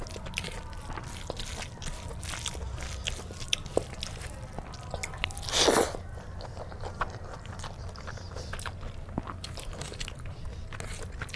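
Close-miked eating sounds of curry rice eaten by hand: wet chewing with many sharp mouth clicks, and one short, loud rush of mouth noise about five and a half seconds in as a big handful of curry-soaked rice goes into the mouth.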